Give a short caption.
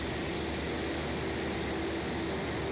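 Cucumber processing line machinery running.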